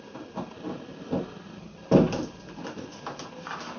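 Small clicks and rustles of multimeter crocodile-clip test leads being unclipped from one washing machine inlet solenoid valve's terminals and moved to the next, with one louder clatter about two seconds in.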